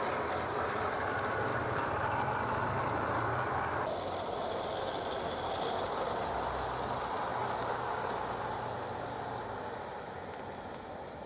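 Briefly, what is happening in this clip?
Gauge 1 model goods train running on garden railway track.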